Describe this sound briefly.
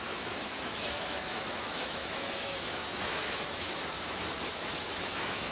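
Underground waterfall in a cave, white water pouring and crashing close by as a loud, steady, unbroken rush.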